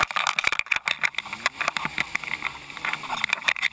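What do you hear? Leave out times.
Jet ski engine running at speed, its pitch rising and falling with the throttle, under a constant rush of splashing spray and chop hitting the hull.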